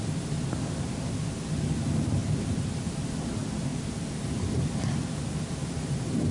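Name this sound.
room tone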